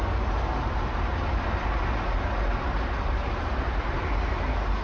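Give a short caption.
Distant city traffic.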